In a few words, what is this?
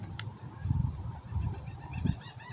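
bird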